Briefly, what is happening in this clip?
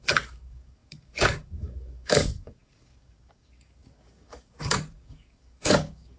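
Thick slime squeezed and stretched by hand, giving sharp wet pops and clicks from air pockets in it, about a dozen at irregular intervals.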